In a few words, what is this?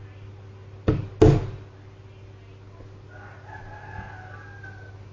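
rooster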